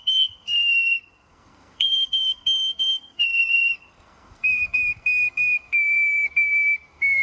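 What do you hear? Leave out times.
A rowan may-pipe, a spring bark whistle, being blown.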